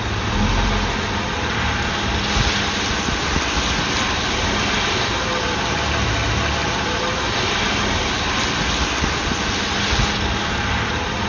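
Car engine idling, a steady low hum, with a few faint ticks.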